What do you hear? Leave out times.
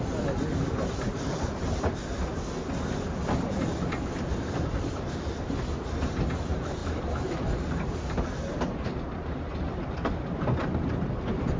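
Narrow-gauge steam train running, heard from a carriage window.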